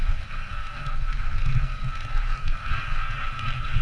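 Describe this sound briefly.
Mountain bike riding fast down a rough dirt trail, heard from a camera on the bike or rider: a steady rumble of tyres and rattle of the bike over the ground, with wind on the microphone and a steady high hum. A few sharp knocks from bumps come through.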